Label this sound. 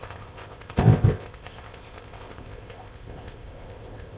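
cooking pan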